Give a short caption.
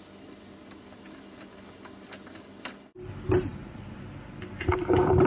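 Scattered small metallic clicks and clinks of a hex key and bolts being worked on a scooter's rear suspension bracket, bolts being tightened, over a faint steady hum.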